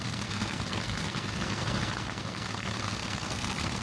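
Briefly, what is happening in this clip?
Two supercharged, nitro-burning AA/Fuel dragster engines running at the starting line.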